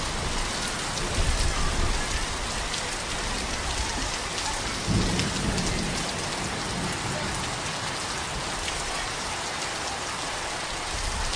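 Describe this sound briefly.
Steady rain falling, an even hiss throughout, with low rumbles of thunder swelling and fading several times.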